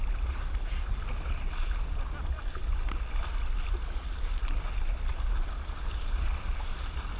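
Wind buffeting the microphone in a steady low rumble, with water splashing and sloshing against a plastic kayak's hull as it is paddled.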